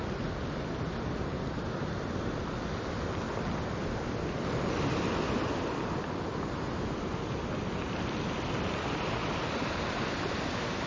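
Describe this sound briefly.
Ocean surf breaking and washing up a stony beach, a steady rushing that swells as waves break.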